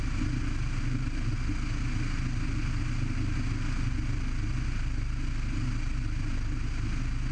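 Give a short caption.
Light single-engine aircraft's piston engine and propeller running steadily in cruise, heard from outside under the wing with airflow rushing past. The drone holds at one even pitch and level throughout.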